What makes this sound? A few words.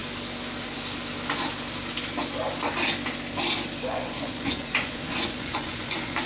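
stirring spoon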